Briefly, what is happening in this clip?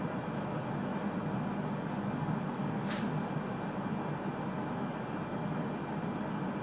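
Steady running noise heard inside the passenger cabin of an E3 series Shinkansen train travelling along the line.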